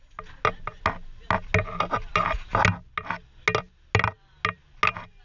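A rapid, irregular series of sharp knocks and clicks, about three or four a second.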